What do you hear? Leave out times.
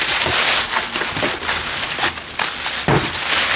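Clear plastic wrap rustling and crinkling as a small inverter welder is pulled out of its bag and the plastic is crumpled.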